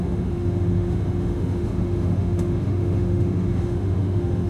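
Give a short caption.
Regional train running at steady speed, heard from inside the passenger car.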